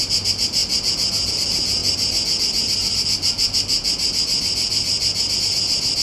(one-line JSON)
{"title": "Punat, Croatia, Cicada In Tree - Cicada In Tree", "date": "2013-07-28 14:27:00", "latitude": "45.02", "longitude": "14.63", "altitude": "17", "timezone": "Europe/Zagreb"}